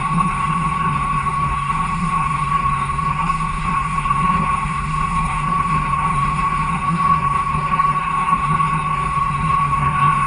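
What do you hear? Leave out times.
Ford Cortina race car engine idling steadily, heard from inside the stripped cabin, with a constant high whine over the low drone.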